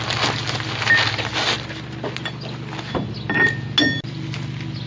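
Packing paper rustling as steel press parts are handled and unpacked, then a sharp metallic clink about four seconds in, ringing briefly, as metal parts knock together. A steady low hum runs underneath.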